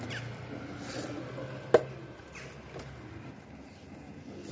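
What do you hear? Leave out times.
Steady low hum of street traffic.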